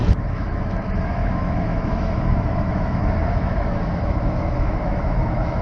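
Freightliner Class 66 diesel-electric locomotive with its two-stroke V12 running steadily, hauling a container freight train, heard at a distance as an even low rumble with wheel noise. A louder passing-train sound cuts off abruptly at the very start.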